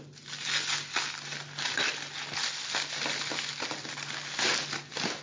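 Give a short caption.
Plastic stretch wrap and crumpled brown packing paper crinkling and rustling as the film around a package is cut with a knife and pulled apart by hand.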